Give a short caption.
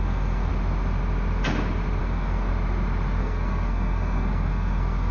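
Diesel engine of a New Holland wheel loader running at a steady idle, with an even, throbbing low rumble.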